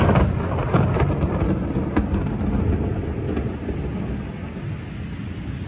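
A close thunderclap: a sudden sharp crack with several crackles over the first two seconds or so, then a rolling rumble that slowly fades.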